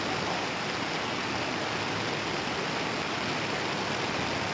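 Steady rushing noise of rain and floodwater, an even hiss with no breaks.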